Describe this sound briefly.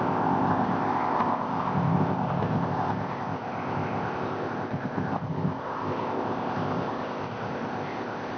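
Steady road traffic noise from cars running across a road bridge, an even rush with no single pass standing out.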